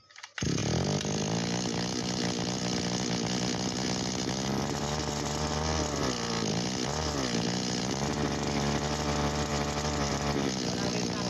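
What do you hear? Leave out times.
Komatsu 26 cc two-stroke engine being pull-started: a few sputtering firings.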